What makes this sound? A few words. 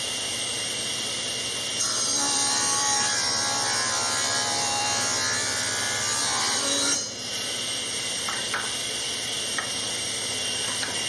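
table saw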